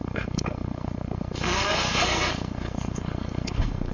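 A stifled, breathy giggle lasting about a second midway, over a low steady hum; a soft click and thump near the end.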